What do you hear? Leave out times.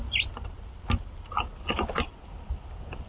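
House finches and house sparrows pecking and cracking seeds on a platform feeder: irregular sharp taps and clicks of beaks on the seed tray, with a few short high chirps.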